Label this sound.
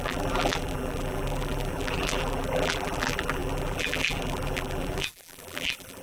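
plastic packaging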